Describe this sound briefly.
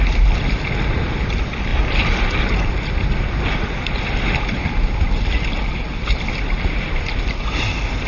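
Kayak paddle strokes dipping and splashing, alternating side to side, with water lapping against the sea kayak's hull and wind rumbling on the microphone.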